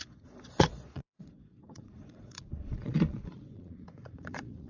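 Sharp metallic clicks and small rattles of cartridges being pressed one by one into a rifle's detachable box magazine, then the rifle itself being handled. The loudest clicks come at the start and just under a second in.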